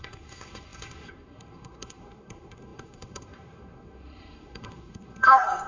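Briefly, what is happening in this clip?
Typing on a laptop keyboard, scattered key clicks.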